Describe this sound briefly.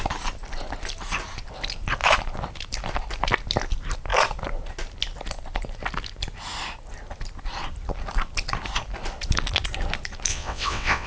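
Close-miked eating sounds of a meal of whole mackerel, fufu and okra soup eaten with the fingers: chewing, lip smacks and finger sucking as a steady run of short wet clicks.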